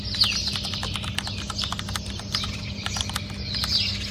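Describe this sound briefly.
Songbirds chirping and singing with many quick, falling notes over a steady low hum.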